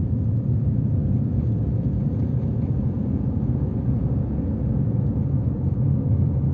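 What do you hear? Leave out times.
Car driving on the road: a steady low rumble of engine and tyres.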